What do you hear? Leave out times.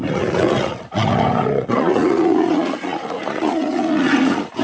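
Two tigers roaring at each other as they fight.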